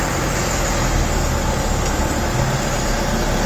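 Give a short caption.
Steady rumble of road vehicles: engine and tyre noise, loud and unchanging, with a deep low hum underneath.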